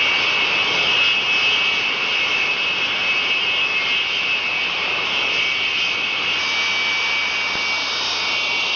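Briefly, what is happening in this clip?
Aermacchi MB-339 jet trainers' turbojet engines whining steadily as the jets taxi at idle power.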